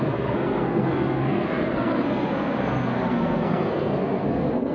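Aircraft engine drone passing overhead, with a faint high whine that slowly falls in pitch over the second half.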